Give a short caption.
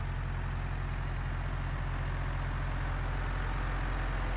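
Tractor engine running steadily with a PTO-driven rear snowblower turning, heard close up, as the tractor makes a pass clearing a snowy road.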